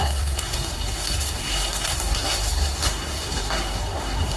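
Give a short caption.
Food sizzling in a pot as it is stirred, a utensil scraping and clinking against the pot several times, over a steady low hum.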